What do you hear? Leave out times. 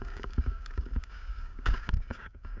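Footsteps and knocking of gear against a body-worn action camera as its wearer walks through slushy snow, over rumbling wind on the microphone.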